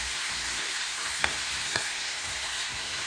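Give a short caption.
Sliced onions frying in oil in a clay pot, with a steady sizzle. A wooden spatula stirs them and knocks against the pot now and then, about five light clicks.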